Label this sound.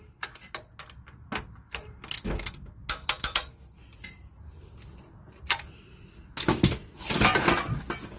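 ratchet wrench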